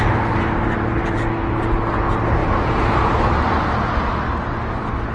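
Highway traffic noise: the steady rush of tyres and engines of cars passing on the road, easing slightly near the end.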